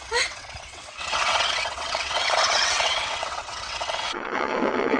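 Remote-control stunt car driving over dry, stony dirt: a gritty scraping and rattling of its tyres and small electric motors that swells and fades as it moves.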